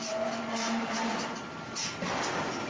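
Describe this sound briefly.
Forge-shop noise: irregular sharp metallic clanks and knocks as steel tools are handled against the hot forging and anvil, over a steady mechanical drone with a few faint ringing tones.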